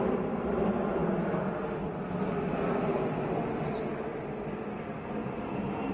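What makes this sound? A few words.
passing vehicle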